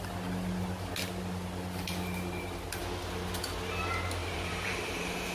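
A screwdriver working the screws of a metal 2.5-inch hard-drive caddy: three sharp metallic clicks over a steady low hum.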